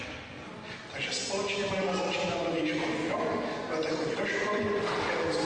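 Speech only: a man's voice talking continuously, with a brief pause about half a second in.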